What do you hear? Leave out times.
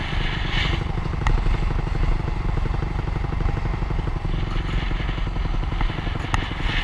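Dirt bike engines running while riding along a road, with a steady rush of wind on the microphone.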